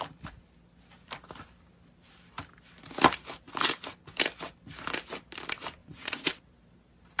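Thick white slime being squeezed and stretched by hand, crackling and popping. A few small sharp clicks come first, then from about three seconds in there is a run of about seven louder crackling squishes, roughly two a second.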